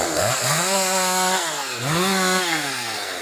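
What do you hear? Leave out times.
Husqvarna 390XP two-stroke chainsaw cutting teak wood. The engine revs up and drops back again and again, with two longer steady stretches at full throttle under load.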